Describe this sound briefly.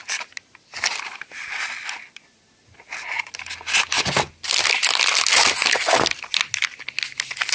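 Clear plastic bags crinkling and rustling as small kit parts are handled and lifted out of foam packing, with light clicks of parts against the foam and box, in bursts with short pauses.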